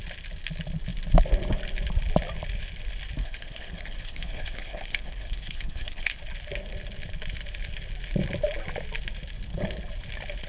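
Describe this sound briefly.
Muffled underwater sound picked up through a submerged camera's waterproof housing.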